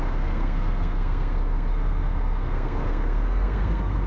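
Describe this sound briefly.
Heavy diesel truck engine running steadily at low revs while the bitrem rig manoeuvres slowly. Its low note shifts slightly now and then.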